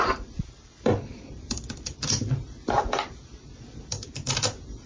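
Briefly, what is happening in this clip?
Small metal magnetic balls clicking and snapping together as rings of them are picked up and stacked into a cylinder.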